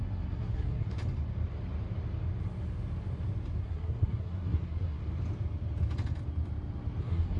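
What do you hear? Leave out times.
Scania OmniDekka double-decker bus running, heard from inside on the upper deck: a steady low engine drone with road noise.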